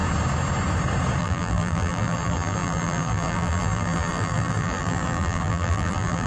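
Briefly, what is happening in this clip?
A 2005 Chevrolet C4500 dump truck's engine idling steadily while the raised dump body is let down.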